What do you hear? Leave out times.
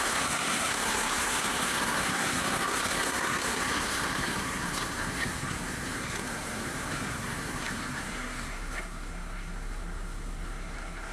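Puch 300 GD's five-cylinder diesel engine idling steadily, heard first by the open bonnet and more faintly from inside the cab.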